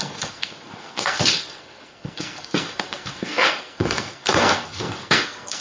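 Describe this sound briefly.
Plastic packing straps being cut and a cardboard shipping box being opened: irregular sharp snaps and knocks.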